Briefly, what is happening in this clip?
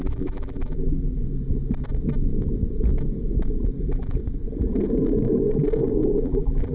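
Muffled underwater rumble of water moving against a submerged camera.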